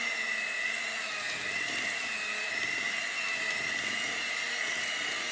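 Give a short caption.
A sharp knock.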